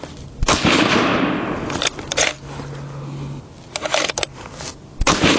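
Two suppressed .308 Winchester rifle shots from a Sig Cross bolt-action rifle with a Liberty Infiniti X suppressor, about four and a half seconds apart, each with a long echoing tail. Between them the bolt is worked with a few quick metallic clicks.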